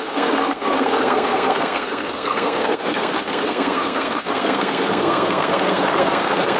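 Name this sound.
freight train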